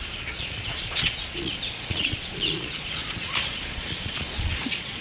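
Chickens clucking now and then, with faint chirps of small birds and a single sharp click a little past halfway.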